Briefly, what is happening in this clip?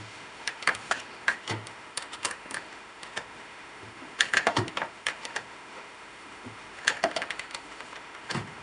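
Small wrench clicking and scraping against a battery terminal nut and bolt while it is tightened, a string of light, irregular metallic clicks with a few quick clusters.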